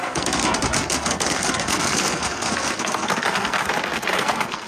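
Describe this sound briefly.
Crystal balls and colourful plastic balls rolling down a wooden pegboard chute and dropping into a plastic tub of balls.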